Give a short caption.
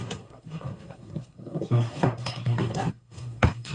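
Hand screwdriver driving screws into a plastic Meltric DSN30 receptacle assembly.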